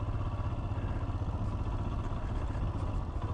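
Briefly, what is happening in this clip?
Royal Enfield Himalayan's single-cylinder engine running at low revs, each firing pulse distinct.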